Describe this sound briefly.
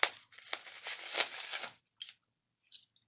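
Clear plastic bag and bubble-wrapped parcel crinkling and tearing as the bag is opened and the parcel is pulled out.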